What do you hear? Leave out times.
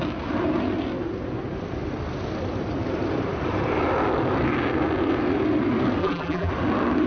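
Single Pratt & Whitney F100 turbofan of an F-16AM Fighting Falcon, loud and continuous as the jet flies display manoeuvres, its pitch and level drifting as it moves across the sky.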